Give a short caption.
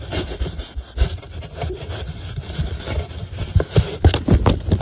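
A cat clawing and batting at a cardboard box from inside, paw scraping and striking the edges of a hole in the cardboard.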